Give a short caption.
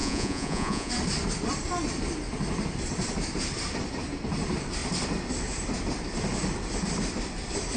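Freight train's container wagons rolling past at close range, steel wheels clicking steadily over the rail joints.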